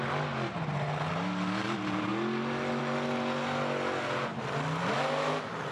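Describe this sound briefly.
Mega mud truck's engine running hard at high revs through a mud pit.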